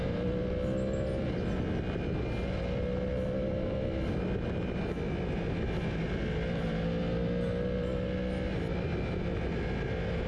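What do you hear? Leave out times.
Yamaha sport bike's engine heard on board under way, its pitch rising and falling with the throttle over a steady rush of wind noise.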